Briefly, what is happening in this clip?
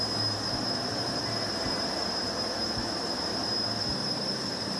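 A steady high-pitched whine over a constant rushing noise, with faint low knocks now and then.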